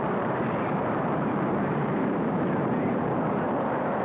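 Atlas rocket engines at liftoff: a steady, even rush of noise with no distinct tone.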